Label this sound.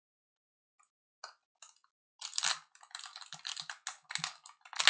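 card pack wrapper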